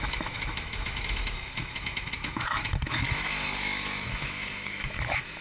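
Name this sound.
kart engine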